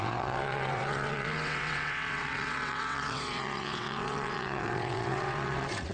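Formula Offroad buggy's engine held at high revs under full load on a steep hill climb, its pitch wavering a little and dropping near the end.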